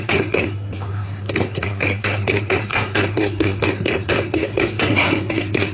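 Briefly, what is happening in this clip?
Metal spoon beating egg whites to a foam in a stainless steel bowl.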